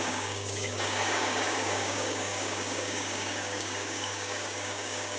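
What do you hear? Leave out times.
Miele Professional PW6055 washing machine drum turning through one wash rotation: steady motor hum with water and wet laundry sloshing and tumbling.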